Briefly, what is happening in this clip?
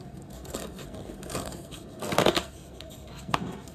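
Close handling noises of crinkling, scraping and clicks as hands reach and work near the microphone.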